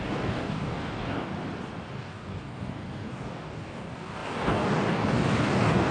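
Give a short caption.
Ocean surf: a steady wash of breaking waves.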